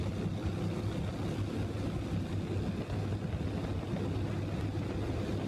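Gator-Tail surface-drive mud motor running steadily under way, a loud low drone with a hiss over it.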